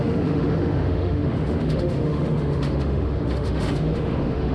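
Rally car engine running hard at speed, heard from inside the cabin, with road noise from the gravel. Scattered sharp clicks of gravel striking the car's underside come between about one and a half and three and a half seconds in.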